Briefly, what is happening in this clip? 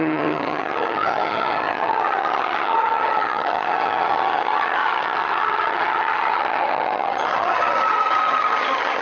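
Crowd chatter echoing in a gymnasium, with a basketball bouncing on the hardwood floor during free throws.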